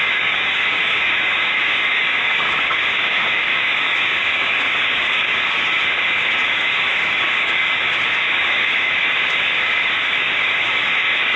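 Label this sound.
truck engine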